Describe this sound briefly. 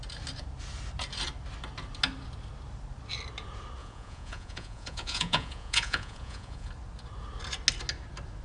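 Irregular metallic clicks and taps, some in quick clusters, as a hook pick and needle-nose pliers work the parking brake cable end and lever at a car's rear brake.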